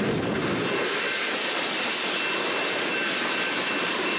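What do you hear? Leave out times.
Freight train cars rolling past close by: a loud, steady rumble and clatter of steel wheels on rail, with a thin, steady high squeal over it.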